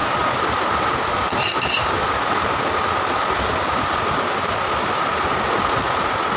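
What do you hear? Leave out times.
Potato pieces frying in oil in a wok with a steady sizzle, while a slotted steel spoon scoops them out.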